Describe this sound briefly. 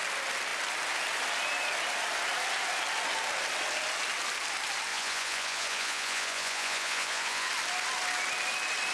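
Studio audience applauding steadily and at length.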